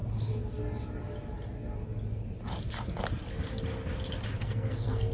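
Scales being scraped off a kalbasu fish against the blade of a boti, a fixed curved cutting blade: scattered short scraping clicks, with a steady low hum underneath.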